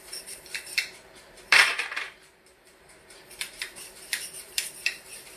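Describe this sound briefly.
Small metal baking molds clinking against each other and the table as they are picked up, buttered and set down.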